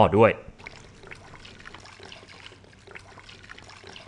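Clear liquid poured from a plastic bottle into a metal cooking pot: a faint, steady trickle.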